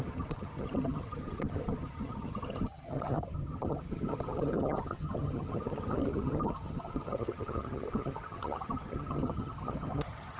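German Shepherd paddling through swimming-pool water, heard underwater: a muffled, continuous churning and gurgling with irregular knocks.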